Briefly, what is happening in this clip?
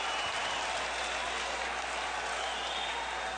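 Rock concert audience cheering and applauding, with a few high whistles, slowly dying down.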